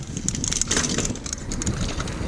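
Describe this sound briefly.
Mountain bike riding over a dirt trail, heard from a handlebar-mounted camera: a steady low rumble of tyres and wind on the microphone, with frequent sharp clattering knocks as the bike goes over bumps.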